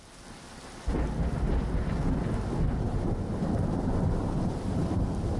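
Thunderstorm: a hiss of rain swells, a sudden loud thunderclap comes about a second in, and then a continuous low rumble of thunder goes on over the rain.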